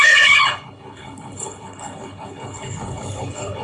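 A toddler's loud, high-pitched drawn-out vocalization that breaks off abruptly under a second in, followed by faint low sounds.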